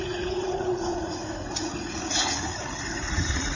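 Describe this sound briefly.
Motor whine from a child's small electric dirt bike being ridden along a paved path.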